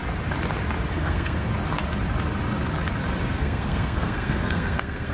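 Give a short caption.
A cat licking and chewing a paste treat, many small wet clicks over a low steady hum.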